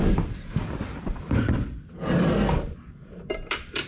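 Knocks and scraping as a tubular side step is handled and set onto its mounting brackets under a pickup's cab: a loud scrape at the start, two sharp knocks about one and a half seconds in, another scrape, then a few light clicks near the end.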